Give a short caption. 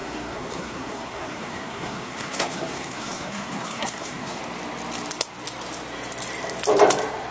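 Kittens playing on a hard floor: soft pattering, light clicks and rustles as they scamper and bat small toys, over a steady low hum.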